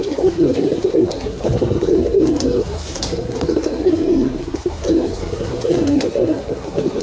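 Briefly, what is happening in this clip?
A flock of domestic pigeons cooing, many low coos overlapping without a break.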